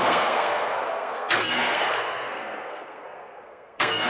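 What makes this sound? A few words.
revolver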